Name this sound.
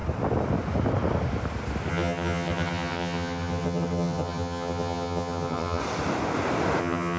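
sea waves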